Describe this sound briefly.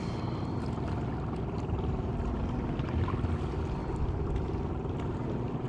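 Steady low rumble with water noise from a small boat on the river.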